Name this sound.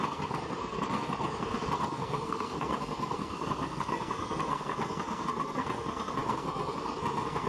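train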